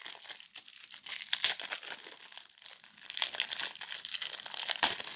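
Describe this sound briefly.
Plastic shrink wrap crinkling and tearing as it is peeled off a deck of trading cards.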